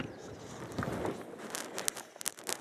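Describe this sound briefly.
Cloth rustling and scraping against a neck-hung camera while fly line is stripped in by hand: a few short scrapes.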